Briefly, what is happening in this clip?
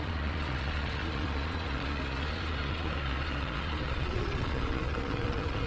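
John Deere utility tractor's diesel engine running as the tractor drives along, heard from the driver's seat: a loud, steady low engine note with a fast firing pulse.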